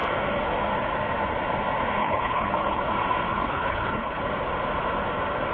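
Steady hiss of outdoor night ambience on the camera's microphone, even throughout with no distinct calls, wing flaps or knocks.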